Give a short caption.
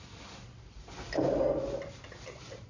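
Kitchen handling sounds: a couple of light knocks.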